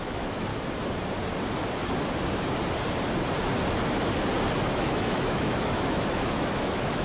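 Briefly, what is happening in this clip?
Muddy floodwater of the swollen Yellow River rushing and pouring over Hukou Waterfall and churning through the channel, a loud steady rush of water.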